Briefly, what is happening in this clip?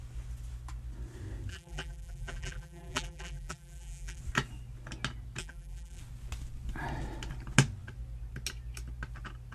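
Lock pick and tension wrench working the pins of a brass lock cylinder: faint, scattered small metallic clicks and scrapes, with a few sharper clicks.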